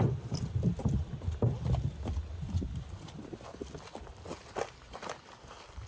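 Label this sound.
electric unicycle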